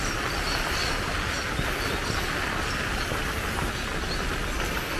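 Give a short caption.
Steady rush of flowing water, swollen after heavy rain, with small birds chirping in short repeated calls over it.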